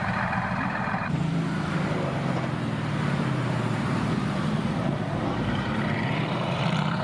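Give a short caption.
Mercedes-AMG GT S twin-turbo V8 through a loud Per4mance aftermarket exhaust: held at a steady rev.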